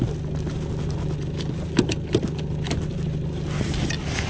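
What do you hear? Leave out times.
Boat motor idling with a few clicks and knocks over it.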